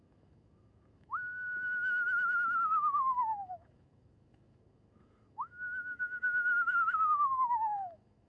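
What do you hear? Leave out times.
Imitated eastern screech-owl calls, sounded to draw owls into answering.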